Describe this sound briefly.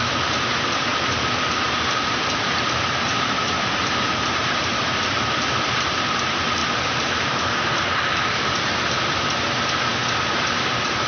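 Polyester thread twisting and winding machines running: a dense, steady whir of many spinning spindles and reels, with one steady high whine above it.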